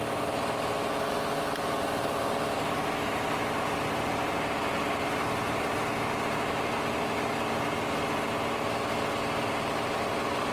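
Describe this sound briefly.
Piper Arrow's single piston engine and propeller running steadily in flight, heard inside the cabin as an even drone.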